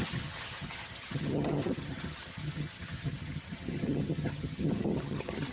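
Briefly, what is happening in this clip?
Wind buffeting a handheld phone's microphone in irregular low gusts, with leaves rustling.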